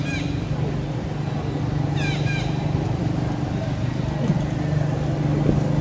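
Outdoor background with a steady low hum, broken by two short bursts of high chirping notes, one right at the start and one about two seconds later.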